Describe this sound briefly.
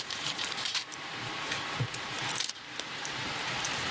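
Small screws and plastic servo horns being handled and screwed to a hexapod robot's body plate with a small screwdriver.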